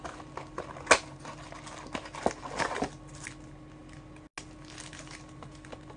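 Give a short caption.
Cardboard trading-card boxes and foil card packs being handled and unpacked: scattered taps and knocks.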